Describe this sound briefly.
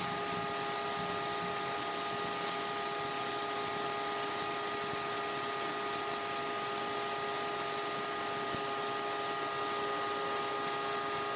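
Simoniz 1800 PSI electric pressure washer running steadily: a constant motor-and-pump whine made of several steady tones under the hiss of the high-pressure jet spraying dirt off concrete.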